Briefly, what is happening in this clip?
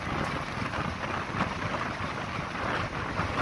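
Passenger train running at speed, heard at an open coach window: a steady rush of wind and rumble of the wheels on the rails, with an occasional sharp clack.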